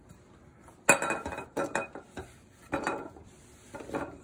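Cut vegetable chunks dropped by hand into a glass mixing bowl, knocking against the glass and each other: three bouts of clattering, the first and longest about a second in.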